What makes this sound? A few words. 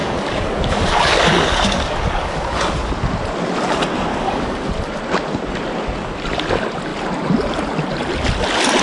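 waves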